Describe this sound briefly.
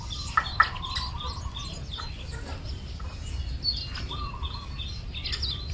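Birds chirping repeatedly in the tree canopy, faint.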